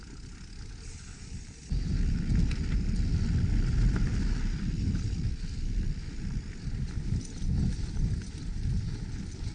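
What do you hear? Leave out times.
Rough, steady rumble of a mountain bike ridden fast over dirt singletrack, heard from a camera on the rider.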